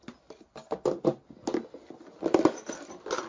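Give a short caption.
Small metal air-rifle parts rattling in clear plastic storage tubs as the tubs are handled, with the lids pressed on and their clip latches snapped shut: a run of irregular clicks, knocks and rattles.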